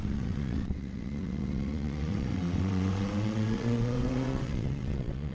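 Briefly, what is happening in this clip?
Yamaha R1 sport bike's inline-four engine accelerating hard.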